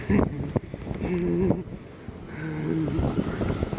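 Siemens Desiro Class 450 electric multiple unit moving through the platform: a steady rumble of wheels and running gear close to the microphone.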